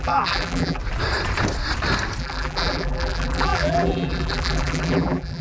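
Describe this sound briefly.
Downhill mountain bike ridden at race speed over dry dirt, heard from a camera on the bike: wind rushing over the microphone, tyres scrabbling and rattling over the ground with frequent knocks from the bike, and spectators shouting as it passes.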